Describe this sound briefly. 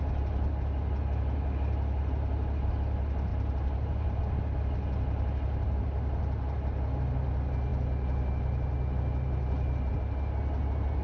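Diesel engine of a lattice-boom cable-logging machine running steadily at a low, even speed.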